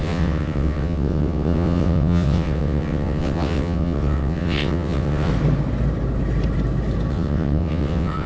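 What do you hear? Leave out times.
Wind buffeting the microphone over waves lapping against a jet ski, with a faint steady whine and a few light clicks.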